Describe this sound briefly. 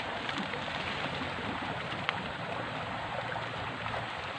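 Steady rushing of a swollen, muddy river flowing past the bank, with a few faint light clicks.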